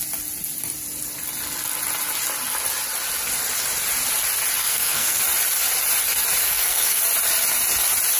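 Seasoned ground beef sizzling in a hot nonstick skillet as tomato sauce is poured over it. The sizzle grows steadily louder through the second half, with a few light clicks near the start.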